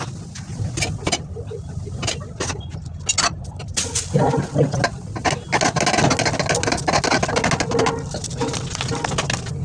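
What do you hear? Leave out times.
Hands patting a ball of maize-flour dough flat between the palms to shape makki ki roti: irregular clusters of soft slaps, with scattered sharp clicks in between.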